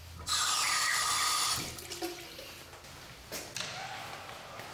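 Water rushing through restroom plumbing, loud for about a second and a half from half a second in and then tailing off, with a few sharp knocks, one of them near the end.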